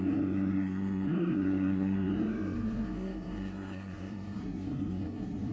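Walter BLAXX indexable milling cutter, five tangential carbide inserts at about 1,600 rpm, cutting 42CrMo4 steel in a CNC machining centre: a steady machining hum with a sustained tone, a little louder for the first three seconds.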